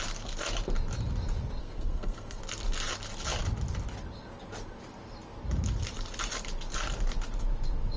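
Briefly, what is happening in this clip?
Foil trading-card packs being torn open and their wrappers crinkled, with the cards inside handled; irregular bursts of tearing and crinkling.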